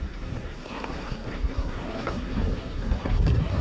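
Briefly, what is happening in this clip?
Mountain bike rolling down a dirt and gravel trail: tyres crunching over the surface and the bike rattling and clicking over bumps, with wind rumbling on the microphone.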